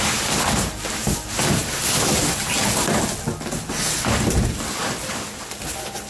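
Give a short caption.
Cardboard box being opened by hand: flaps scraping and being folded back, with irregular knocks and crinkling of the white plastic wrapping around the part inside.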